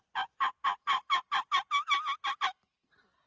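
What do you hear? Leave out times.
Turkey yelping.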